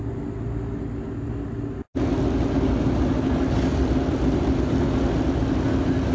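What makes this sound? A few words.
car engine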